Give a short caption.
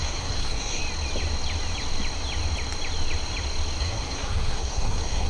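Predawn night chorus: a steady high-pitched insect drone with repeated trains of rapid chirping trills, over low rumble on the microphone.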